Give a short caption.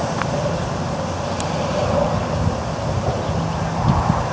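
Wind on the microphone over road traffic.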